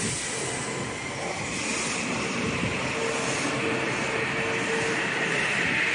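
Metro-North M8 electric multiple-unit train pulling away from the platform: a hiss of air as it starts, then the traction motors whining steadily higher in pitch as it gathers speed.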